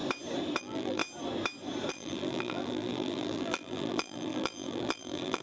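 Hand hammer striking red-hot rasp steel on an anvil, each blow a sharp ringing clang. About five quick blows come, then a pause of over a second, then five more, over a steady rushing noise.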